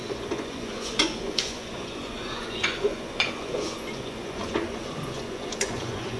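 A steel spoon stirring cashew nuts in a nonstick kadai, giving a few faint, sharp clicks against the pan.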